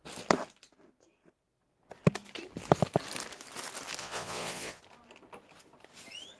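Handling noise of a phone being carried: cloth rubbing and rustling over the microphone, with a few sharp knocks and clicks about two to three seconds in.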